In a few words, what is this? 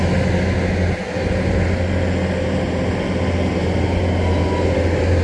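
skid steer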